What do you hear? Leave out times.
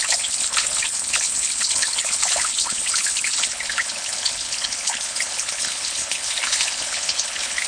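Water trickling and dripping steadily, with many small splashy ticks.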